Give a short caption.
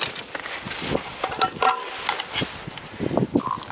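Irregular crunching and rustling of footsteps in snow and of gear being handled.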